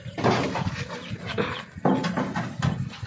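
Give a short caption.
Chickens clucking and calling at irregular moments.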